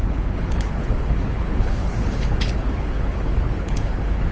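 Computer mouse button clicks: a few sharp clicks, some in quick pairs, about a second in, midway and near the end, over faint steady microphone hiss.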